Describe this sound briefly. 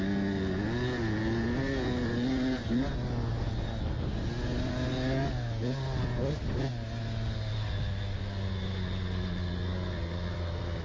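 300 cc two-stroke enduro motorcycle being ridden hard, its engine revving up and dropping back again and again through throttle and gear changes.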